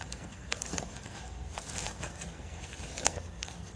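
Cardboard box and packaging being handled: scattered light knocks and rustles as a camera is lifted out by its strap, the sharpest click about three seconds in, over a steady low hum.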